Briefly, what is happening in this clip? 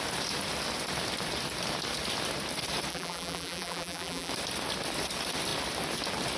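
Steady rain falling, an even hiss dotted with the ticks of many individual drops striking surfaces close by.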